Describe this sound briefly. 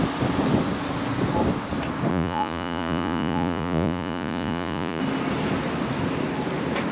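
Road traffic.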